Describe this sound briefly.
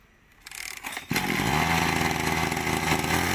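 Kawasaki TJ27 27cc two-stroke brush cutter engine starting and idling.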